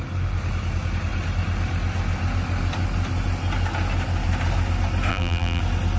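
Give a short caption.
Diesel engines of a JCB backhoe loader and a mud-stuck 4WD tractor running steadily.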